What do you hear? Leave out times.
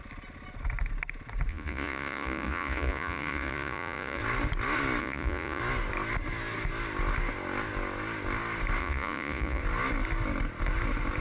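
Dirt bike engine running as the bike rides, its pitch rising and falling with the throttle.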